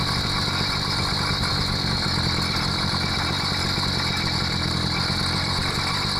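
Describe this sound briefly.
The 80cc two-stroke kit engine of a motorized bicycle runs steadily under way.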